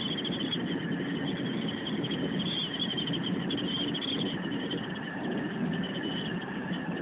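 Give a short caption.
Keikyu 2100-series electric train running at speed, heard from on board: a steady rumble of wheels and running gear with a high, wavering whine on top. Recorded on a feature phone, which cuts off the highest sounds.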